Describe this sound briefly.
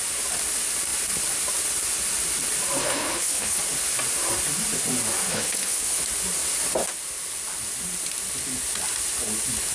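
Socca (chickpea-flour batter) sizzling in its metal pan on the floor of a wood-fired oven: a steady high hiss, with scattered crackles from the burning wood.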